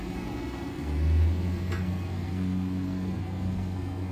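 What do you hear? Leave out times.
Steady mechanical hum of electric fans running in a noodle drying chamber.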